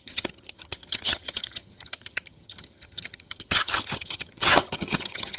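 A foil Panini Elite trading-card pack torn open by hand, the wrapper crackling and crinkling in a dense run of sharp crackles, loudest about three and a half and four and a half seconds in.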